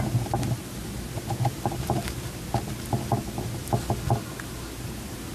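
Dwarf hamster gnawing on a cheese chew of wheat gluten, dried rice and corn: quick runs of small crunches and clicks, stopping about four seconds in.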